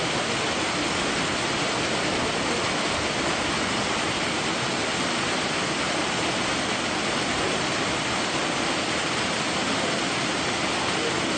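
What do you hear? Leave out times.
Steady rush of running water, even and unbroken, with a faint murmur of voices underneath.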